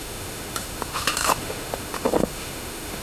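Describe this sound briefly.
Handling noise from a small round case and camping gear being opened and set down by hand: scattered sharp clicks and short scraping rustles in a few clusters.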